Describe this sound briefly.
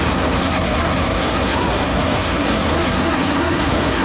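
Van-mounted high-pressure water jetting unit running with a steady, low engine drone and several steady humming tones.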